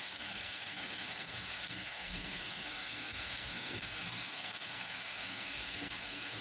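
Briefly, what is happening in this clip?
Sliced onions sizzling steadily in hot oil in a kadai.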